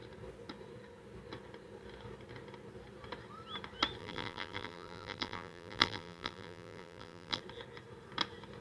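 Distant fireworks going off: a dozen or so sharp, faint pops and cracks at uneven intervals.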